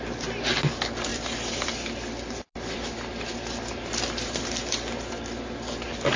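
Planner stickers being peeled from their sheet and pressed onto paper pages with long fingernails: a few scattered light clicks and paper rustles over a faint steady hum, with a brief cut to silence about two and a half seconds in.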